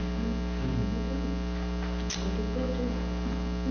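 Steady electrical mains hum with a long stack of overtones on the recording, heard alone in a pause between words, with a single short click a little past halfway.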